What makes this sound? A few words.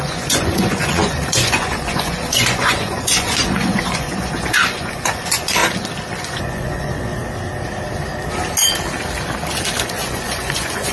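cooking pan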